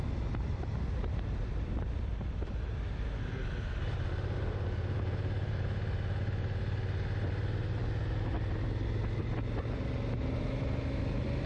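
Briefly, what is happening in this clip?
Motorcycle engine running under way, its pitch slowly rising and falling with the throttle, over steady wind rushing across the handlebar-mounted microphone.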